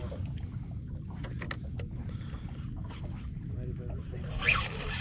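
Steady low rumble of wind on an action camera's microphone over open water, with faint far-off voices now and then. A hiss rises near the end, peaking briefly about four and a half seconds in.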